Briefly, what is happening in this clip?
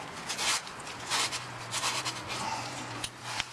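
A cloth rubbing and scraping over a metal car battery tray in repeated irregular wiping strokes, cleaning it out.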